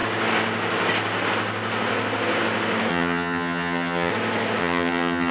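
Class 55 Deltic diesel locomotive's twin Napier Deltic two-stroke engines running with a steady, even drone as the locomotive pulls away.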